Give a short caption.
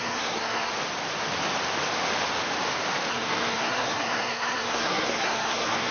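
Heavy rain pouring down in a steady, unbroken hiss.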